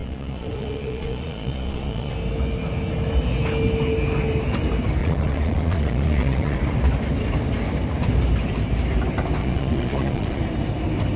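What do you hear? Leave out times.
Paris T6 tram approaching and passing close by. It gives a steady rumble and a whine from its motors.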